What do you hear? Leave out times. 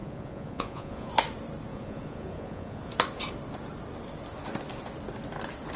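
Froot Loops cereal poured from its carton into a ceramic bowl: a dry rattle of pieces striking the bowl.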